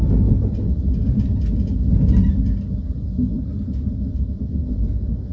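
Low, steady rumble of a moving vehicle heard from inside its cabin.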